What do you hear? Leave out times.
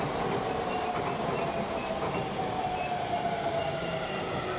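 Electric train running by on the tracks, its motor whine slowly falling in pitch throughout.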